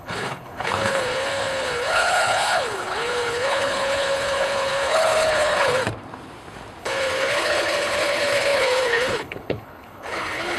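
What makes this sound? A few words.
power drill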